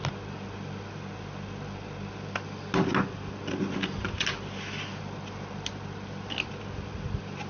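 Plastic CD jewel case being handled and opened. A single click comes just after the start, then a sharp double snap about two and a half seconds in as the case opens. Light plastic clicks and rattles follow as the disc is worked off the centre hub, with a few soft ticks after.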